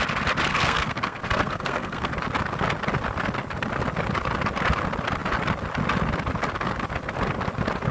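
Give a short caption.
Motorboat under way: a steady rush of water along the hull and engine noise, with wind on the microphone.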